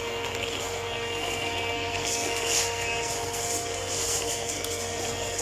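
A steady hum with several constant tones, with a few faint soft hisses over it.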